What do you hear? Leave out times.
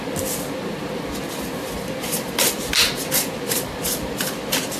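Tarot cards being handled: shuffled and laid one at a time onto a table. It comes as a faint, irregular scatter of soft flicks and taps, with a few sharper snaps.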